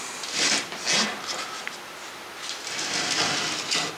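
A monitor lizard's claws scrape softly on the edge of its enclosure in a few short bursts as its feet slowly slip and are pulled back up. There is a sharp click near the end.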